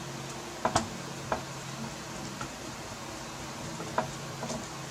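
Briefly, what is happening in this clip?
Small hand screwdriver turning screws into a graphics card.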